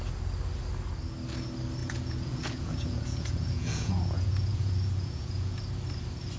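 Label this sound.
insects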